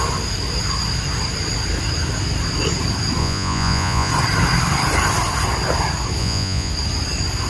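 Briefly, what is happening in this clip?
Insects chirring in a steady, high-pitched drone, over a low outdoor rumble.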